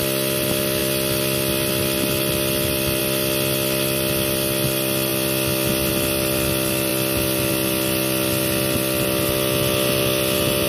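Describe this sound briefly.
VéloSoleX moped's small two-stroke engine running steadily at an even pitch while the moped is ridden along.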